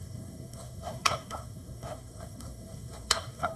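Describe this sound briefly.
A wooden spoon stirring minced garlic in oil in a nonstick wok, tapping and scraping the pan in a string of light, irregular knocks.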